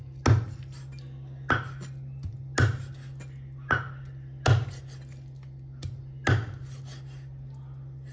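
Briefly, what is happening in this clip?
Meat cleaver chopping raw chicken on a wooden chopping board.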